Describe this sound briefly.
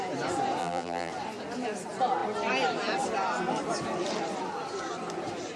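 Indistinct background chatter: several people talking at once, with no single clear voice.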